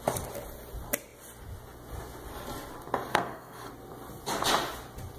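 Sharp clicks and knocks as a glass jar with a metal lid and other condiment bottles are handled and set down on a kitchen countertop, four of them spread through the first three and a half seconds, then a short scraping rustle about four and a half seconds in.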